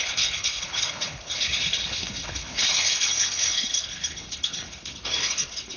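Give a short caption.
Old iron field gate rattling and clanking as it is unbolted and swung open.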